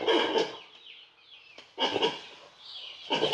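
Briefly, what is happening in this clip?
Farm animal calls.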